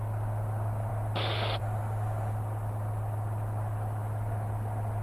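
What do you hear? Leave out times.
Maule light aircraft's piston engine and propeller droning at a steady low pitch, as heard inside the cabin through the headset intercom.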